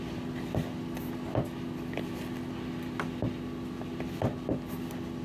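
Dough being worked by hand in a large bowl: about six soft, irregular knocks and thumps as it is pressed and pushed against the bowl, over a steady low background hum.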